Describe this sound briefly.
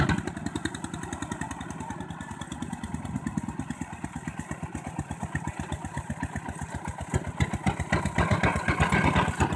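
Walk-behind two-wheel tractor's single-cylinder diesel engine running as it tills a flooded rice paddy, with a rapid, even beat of firing strokes.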